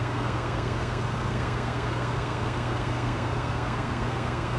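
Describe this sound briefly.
A steady low hum over an even background hiss, unchanging throughout.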